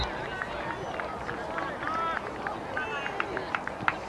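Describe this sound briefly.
Indistinct shouts and calls from people around a soccer field, several voices overlapping.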